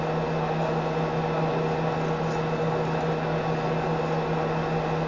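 Steady hum inside the Soyuz MS-09 capsule in powered flight on its second stage: one low tone and a fainter higher one under an even hiss, with no change.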